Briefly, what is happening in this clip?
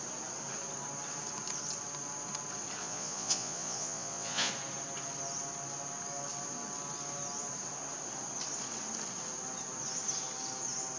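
Insects keeping up a steady, high-pitched drone.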